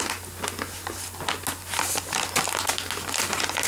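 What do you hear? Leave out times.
A plastic snack pouch crinkling as it is handled, in irregular crackles.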